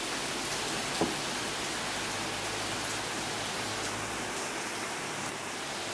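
Heavy hurricane rain pouring steadily onto trees and a wooden balcony deck, an even hiss throughout.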